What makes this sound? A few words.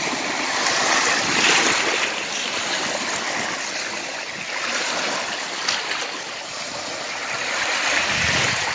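lake waves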